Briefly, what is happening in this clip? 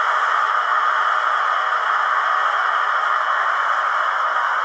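Howes sound decoder in a Hornby Class 60 model locomotive playing the diesel's idling engine sound through its small onboard speaker: a steady, even hum with no bass.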